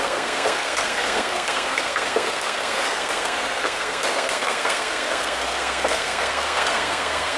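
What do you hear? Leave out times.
Steady rain falling on window glass: a constant hiss dotted with many small, sharp taps of single drops striking the pane.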